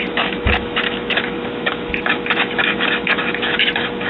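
Small plastic mixing stick stirring acrylic nail powder and glitter in a plastic compartment: faint, irregular scratching with light ticks against the plastic.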